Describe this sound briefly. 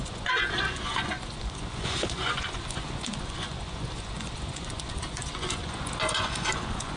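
Wood campfire crackling and popping.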